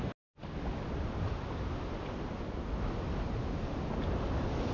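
Ocean waves breaking and washing in, a steady rush of surf with wind on the microphone. The sound drops out completely for a split second just under half a second in.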